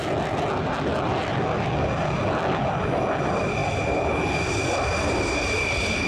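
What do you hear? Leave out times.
Lockheed Martin F-35A's single Pratt & Whitney F135 turbofan at takeoff power: a loud, continuous jet roar with a high steady whine as the jet lifts off and climbs away.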